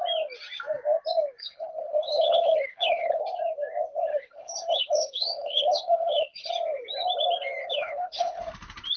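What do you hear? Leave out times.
Spotted doves cooing almost without pause, many coos overlapping, while small birds chirp high above them.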